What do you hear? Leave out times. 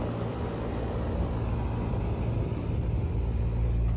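Payne PH5 heat pump outdoor unit running in cool mode.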